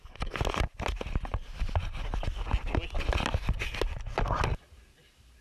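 Knocks, clatter and low rumbling from a camera being carried and bumped about on a boat deck. The noise stops abruptly about four and a half seconds in.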